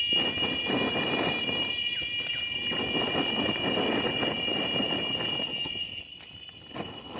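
A chorus of cicadas buzzing in the forest, a steady, shrill, loud drone that cuts out about six seconds in. A thinner, higher insect tone carries on under and after it.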